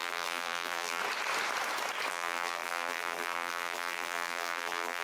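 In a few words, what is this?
applause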